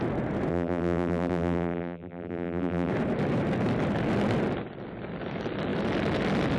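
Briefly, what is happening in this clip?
Rocket launch.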